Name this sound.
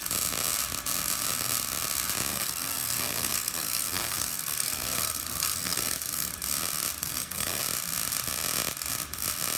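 welding arc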